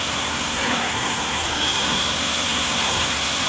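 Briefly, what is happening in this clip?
NSWGR 32 class steam locomotive standing with steam hissing steadily from its safety valves.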